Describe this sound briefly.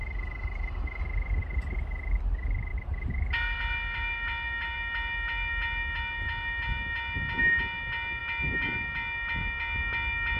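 Horn of approaching TasRail 2050-class diesel locomotives sounding one long, steady multi-tone blast.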